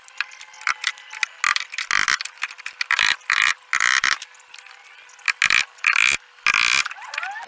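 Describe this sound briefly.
Thin wooden strips handled and fitted into a frame on a wooden workbench: irregular clusters of short clicks, knocks and scrapes of wood on wood.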